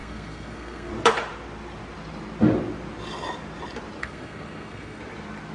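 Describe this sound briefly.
Metal ladle clinking and knocking against an aluminium stockpot and a ceramic bowl as soup is served.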